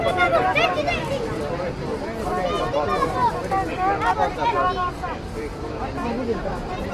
Rome, Janiculum - cannon fire at Gianicolo hill
A cannon is fired daily at Janiculum hill. The tradition started in 1947. Back then the cannon gave the sign to the surrounding belltowers to start ringing at midday. The cannon is fired exactly at noon and the command to fire it is sent via cell phone form one of the Italian atomic clocks. attention - the shot comes about 2:44 and it's really loud compared to the rest of the recording.